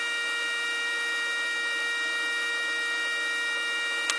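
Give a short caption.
Steady electrical hum and whine.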